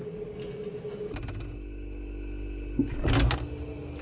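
A steady low hum, then a click and a short, loud thump with rustling about three seconds in: the camera being handled and set down by an open refrigerator.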